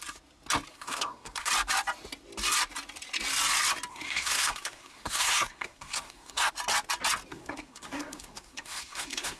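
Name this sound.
hoe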